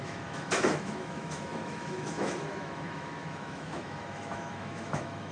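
Steady hum of takeaway-kitchen equipment, with a few knocks and clatters of food being prepared, the loudest about half a second in.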